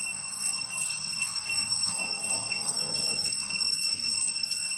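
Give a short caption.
A steady, high-pitched insect drone, a chorus of calling insects, holding one ringing pitch without a break.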